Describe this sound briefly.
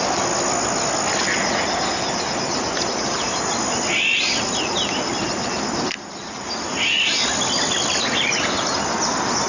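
Steady high-pitched chirring of crickets or other insects.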